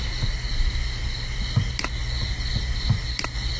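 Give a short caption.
Computer mouse clicking.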